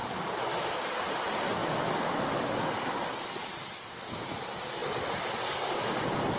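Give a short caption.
Small waves breaking and washing up a sandy beach.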